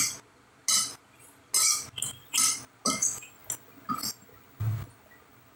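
Metal fork clinking and scraping against a glass plate while rice is scooped up, about eight sharp ringing clinks over five seconds.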